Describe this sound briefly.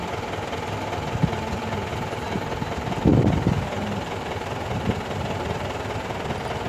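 Vehicle engine idling, heard from inside the cabin while the vehicle waits at a toll booth.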